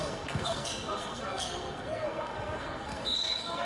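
Volleyball gym ambience: chatter of players and spectators and balls bouncing on the court. Near the end comes a short, high referee's whistle signalling the serve.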